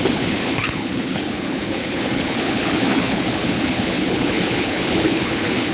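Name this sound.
mechanical hum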